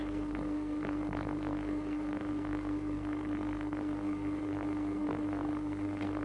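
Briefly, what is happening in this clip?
A steady hum at one unchanging pitch, under faint crackling with scattered small ticks.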